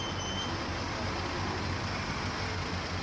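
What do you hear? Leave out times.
Motorcycle engine running steadily at low revs, heard loud and close through a handlebar-mounted camera's microphone.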